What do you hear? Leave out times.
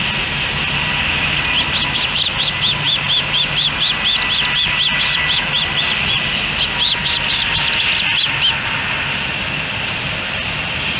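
Osprey calling.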